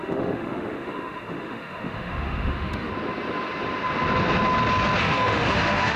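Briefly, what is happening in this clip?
Jet airliner's engines at takeoff power as it approaches.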